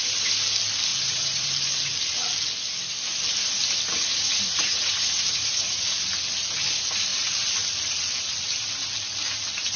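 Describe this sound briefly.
Chicken wings deep-frying in a pan of oil, a steady sizzle.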